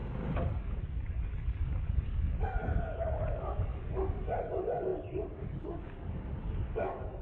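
Wind rumbling on the microphone, with a run of high yelping calls, a dog's by their sound, from about two and a half seconds in, and one more short call near the end.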